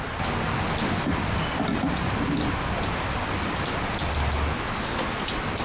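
Water from a hose running and spraying inside a tank through its hatch, a steady hiss, with a few light knocks of the hose and fittings.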